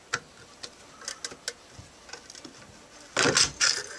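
Small metal-on-metal clicks and taps of a screwdriver working the synchronizing adjustment screw on a bank of motorcycle carburetors, with a louder run of clicking and rattling about three and a half seconds in.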